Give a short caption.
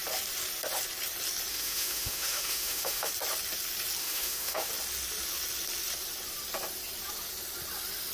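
Chicken masala gravy sizzling in a pan as a spatula stirs it.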